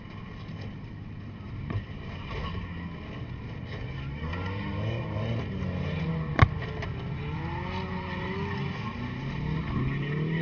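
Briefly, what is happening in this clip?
Car engines: a low steady drone.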